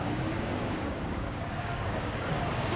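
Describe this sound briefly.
Busy street ambience: a crowd's overlapping chatter over the steady rumble of road traffic.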